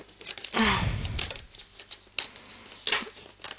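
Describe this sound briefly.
Hard plastic blister packaging being pried and pulled open by hand: irregular sharp crackles and snaps.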